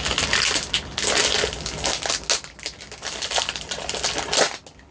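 Cellophane shrink wrap crinkling as it is peeled off a DVD case by hand: dense, irregular crackling that thins out after about three seconds, with one sharper crackle near the end.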